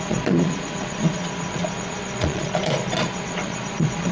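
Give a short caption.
Irregular clicks, taps and knocks of metal parts and a screwdriver being handled inside a microwave oven's chassis while a new magnetron is fitted. A steady hum runs underneath.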